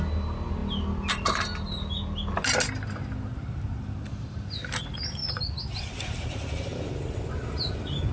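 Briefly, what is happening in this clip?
A hand saw makes its last few strokes through a thin wooden strip held in a bench vise.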